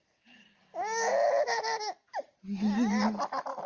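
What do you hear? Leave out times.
A baby laughing in high-pitched peals.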